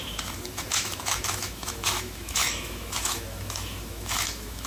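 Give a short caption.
Plastic barrel cube, a 3x3 shape mod, being turned by hand: faint, irregular clicks and scrapes of its plastic layers, a few sharper snaps among them. The cube is new and feels dry, unlubricated.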